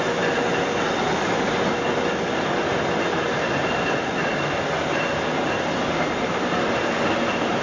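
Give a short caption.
Monarch 46-inch engine lathe running with its 28-inch four-jaw chuck spinning: the 30-horsepower drive and headstock give a steady mechanical rumble and rattle, with a faint steady whine through it.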